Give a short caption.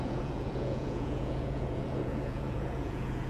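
Steady low engine drone under a rushing outdoor noise.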